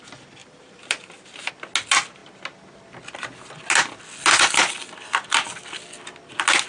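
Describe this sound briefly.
The adhesive backing liner being peeled off a sticky-backed print-surface sheet as it is laid onto a 3D printer's heat bed: intermittent crackling and crinkling of the paper liner, with hands rubbing the sheet down.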